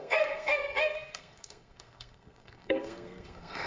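A man yipping and barking like a dog, about four quick high yips in the first second and a half, then a single lower call about three seconds in.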